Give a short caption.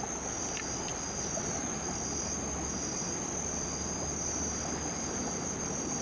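Insects trilling in the tropical dawn.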